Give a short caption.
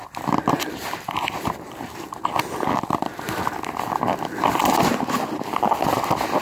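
Hands handling a cardboard toy box against a wooden table.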